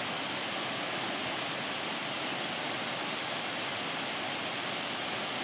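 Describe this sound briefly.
Waterfall's steady rush of falling water.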